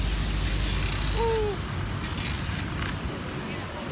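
City street noise: a steady hiss over a low traffic rumble, which drops away about one and a half seconds in. A brief falling voice sound comes just as it drops.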